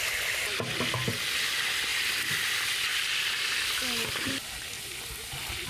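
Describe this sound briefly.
Tilapia pieces deep-frying in oil on a large flat iron pan, a steady loud sizzle, with metal spatulas scraping against the pan now and then as the fish is turned.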